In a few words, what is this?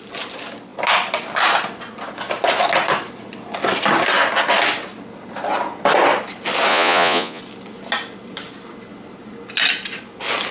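plastic packaging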